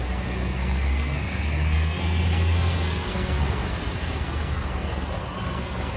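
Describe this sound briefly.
Busy city street traffic: a steady wash of cars, buses and trucks passing.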